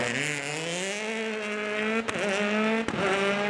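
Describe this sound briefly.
Rally cars racing past on a circuit, their engines revving up and dropping back again and again through gear changes, with two or more cars sometimes heard at once.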